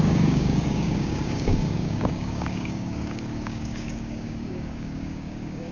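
An engine running steadily, loudest at the start and slowly fading, with a couple of sharp clicks just before and after the two-second mark.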